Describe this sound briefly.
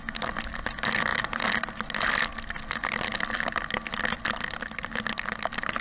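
Rain hitting a car's windshield and roof while driving, heard from inside the car: a dense, irregular patter of sharp drop hits over road noise.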